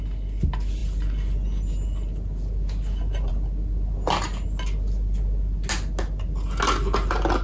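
Small handling sounds at a table: a few sharp clicks and knocks of a knife, a plastic cheese tub and a wooden tray, the loudest about halfway through, then a short crinkling of a plastic bag near the end, over a low steady hum.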